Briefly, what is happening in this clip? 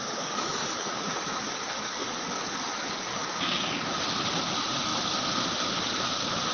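Waterfall and rocky stream rushing: a loud, steady wash of falling and tumbling water.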